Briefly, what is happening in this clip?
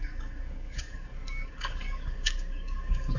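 Scattered light clicks and knocks.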